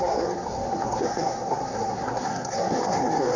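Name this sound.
sea water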